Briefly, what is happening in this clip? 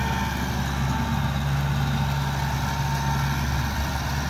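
Kubota M6040SU tractor's diesel engine running steadily under load while pulling a rotary tiller through wet rice-field soil, with a thin tone that wavers slightly in pitch above the engine note.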